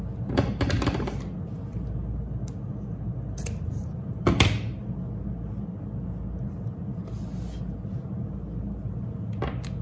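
Paper sticky notes and washi tape handled and pressed onto a spiral notebook page: a cluster of soft crackles about half a second in, one sharper, louder crackle around the middle, and a faint click near the end, over a low steady hum.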